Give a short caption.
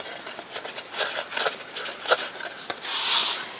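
Foam-board parts being handled and taped together: scattered light clicks and rubbing.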